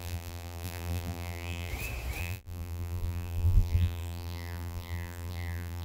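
A bird calling in the background: a short trill, then a run of about six short falling chirps, roughly two a second. A brief low rumble sounds just before the chirps start.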